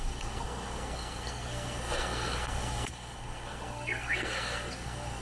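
A golf wedge striking the ball once on a short lofted pitch: a single sharp click about two and a half seconds in, over a steady low rumble.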